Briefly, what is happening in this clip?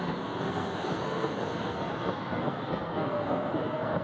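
Fleet G metro train approaching along the track.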